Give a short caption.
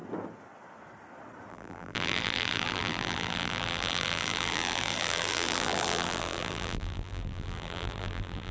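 Jet airliner engines during landings, loud and steady.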